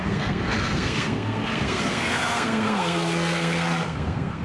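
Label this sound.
rally car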